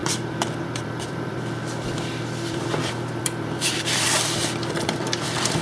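Chopped peppers poured from a plate into a hot frying pan of melting butter and diced onions, hissing briefly about four seconds in as they land, after a few small clicks of the onions settling. A low steady hum runs underneath.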